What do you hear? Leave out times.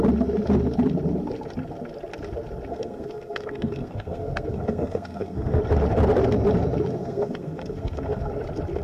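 Scuba divers breathing through their regulators, heard underwater.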